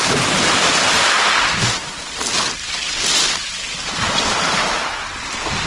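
Small sea waves washing onto a pebble beach, with wind buffeting the microphone. The wash is loudest in the first couple of seconds, then falls back to smaller surges.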